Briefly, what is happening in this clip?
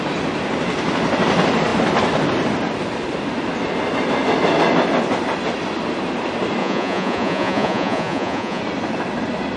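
A freight train's hopper and tank cars rolling past close by.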